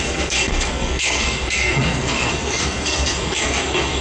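Scattered sharp knocks and clinks of hand work on a construction site, a few with a short ringing tail, over a steady low rumble.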